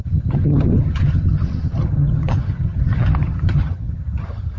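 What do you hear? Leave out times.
Footsteps on a rocky dirt trail: irregular crunches and scuffs of boots on stones and grit.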